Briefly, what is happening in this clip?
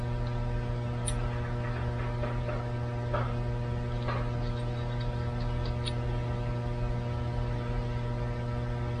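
Steady electrical mains hum made of several even tones, growing slightly louder, with a few faint small ticks scattered through it from a pick nudging piston rings around their grooves.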